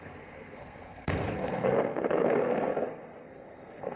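Aerial firework shell bursting with one sharp bang about a second in, followed by a rapid crackle that lasts about two seconds and then dies down.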